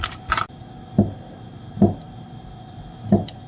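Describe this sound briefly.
Chef's knife chopping cooked chicken breast on a plastic cutting board.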